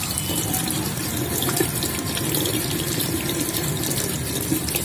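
Tap water running steadily into a washbasin and splashing over an egg as it is rinsed and rubbed by hand.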